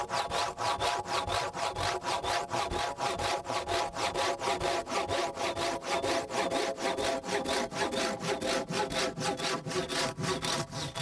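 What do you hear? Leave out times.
Silky KatanaBoy Japanese pull-stroke folding saw cutting through a log, with fast, even back-and-forth strokes.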